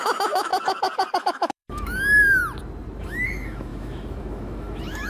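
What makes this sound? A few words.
kitten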